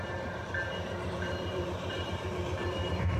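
GE AC4400CW diesel-electric locomotive passing close by at the head of a freight train, its engine rumble growing louder about three seconds in as it comes alongside.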